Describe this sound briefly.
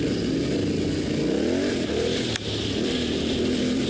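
Yamaha Ténéré 700's parallel-twin engine running under constantly changing throttle, its pitch rising and falling, with wind noise over it.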